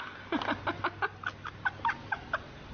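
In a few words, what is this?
laughter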